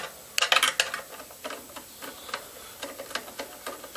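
Irregular light clicks and scrapes of hands fastening thermostat wires onto a furnace control board's screw terminals: a quick cluster of clicks just before a second in, then scattered single clicks.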